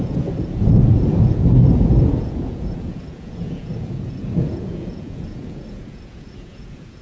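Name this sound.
thunder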